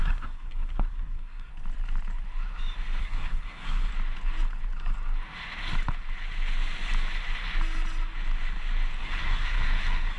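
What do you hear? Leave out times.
Downhill mountain bike descending a dirt trail at speed, heard from a GoPro on the bike or rider: wind buffeting the microphone as a heavy rumble, a continuous hiss of tyres over dirt and loose rock, and many sharp knocks and clatters as the bike hits bumps.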